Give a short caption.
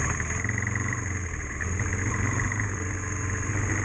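Adventure motorcycle engine running on a dirt trail, its rumble swelling and easing as the throttle opens and closes.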